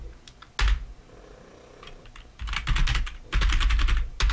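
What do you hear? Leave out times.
Typing on a computer keyboard in bursts as terminal commands are entered: a single sharp keystroke.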